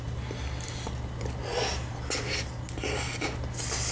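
Soft eating sounds of a creamy ice-cream dessert being spooned from plastic cups. A few light spoon taps and short breathy sniffs and slurps.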